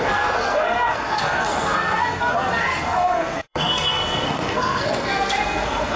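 Several voices of players shouting and calling to one another across a football pitch, mixed with occasional thuds of the ball being kicked. The sound drops out completely for an instant just past halfway.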